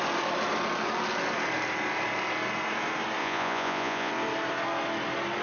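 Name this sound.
race car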